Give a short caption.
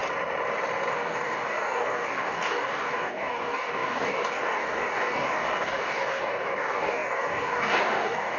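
Small hobby servo motors in 3D-printed plastic robot modules running, a steady gear whine and buzz.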